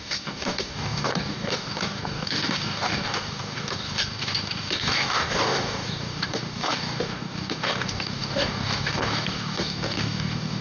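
Irregular sharp knocks and clicks, several a second, some louder than others, over a low steady hum that comes in about a second in.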